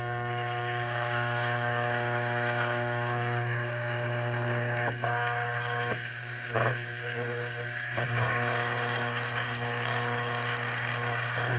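The solenoid valve coil of a Hydrolevel VXT programmable steam boiler water feeder gives a steady electrical buzz while it is energized. The buzz means the feeder's delay has timed out and it is holding the valve open to feed the boiler. A few faint clicks come about halfway through.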